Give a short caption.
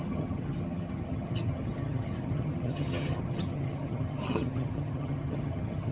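Eating sounds: chopsticks clicking now and then against a dish while rice vermicelli noodles are slurped and chewed, over a steady low hum.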